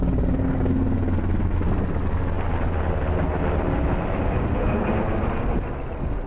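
Helicopter flying low overhead, its four-bladed main rotor beating rapidly and steadily along with the engine noise.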